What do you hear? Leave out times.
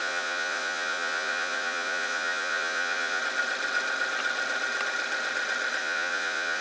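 Benchtop oil film friction tester running: its electric motor spins a ring through motor oil heated to 100°C while a loaded test sample rubs against it. It gives a steady whine with a strong high tone that does not change.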